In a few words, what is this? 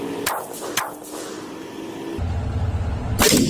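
rifle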